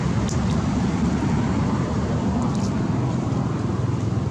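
Steady low hum of a motor vehicle engine running close by, with a few faint clicks over it. The hum grows steadier near the end.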